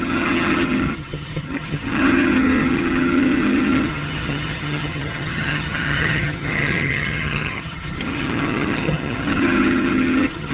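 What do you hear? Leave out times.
Motocross quad's engine at racing throttle, revving up in repeated rising sweeps through the gears, with brief drops in loudness where the throttle is shut off, heard from the rider's helmet camera.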